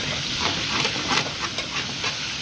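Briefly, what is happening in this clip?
Mutton pieces sizzling in hot oil in a metal karahi, with a metal spatula scraping and knocking against the pan.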